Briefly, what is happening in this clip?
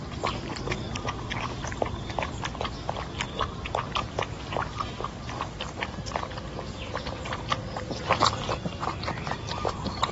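Puppy eating from a ceramic bowl: a faint, steady run of small clicks and smacks from its mouth working the food and knocking the bowl.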